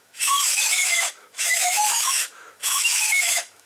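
Pan pipes made from paper drinking straws, blown three times. Each blow is about a second long and is mostly airy breath noise with only faint notes sounding through.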